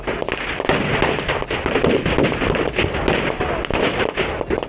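Firecrackers going off inside a burning Ravana effigy: a rapid, irregular string of sharp bangs and cracks.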